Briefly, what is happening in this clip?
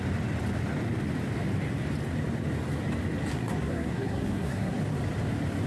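Steady low rumble of the street-stall surroundings, like road traffic and a running gas burner, with a few sharp metallic clicks of strainer baskets and utensils against the stainless soup pot.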